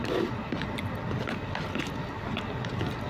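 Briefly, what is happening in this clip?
Eating sounds: a scatter of light clicks and taps from a plastic spoon against a plastic food container, with chewing, over a steady background hum.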